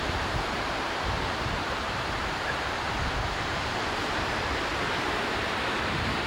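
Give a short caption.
Steady rush of ocean surf, with wind buffeting the microphone in a fluctuating low rumble.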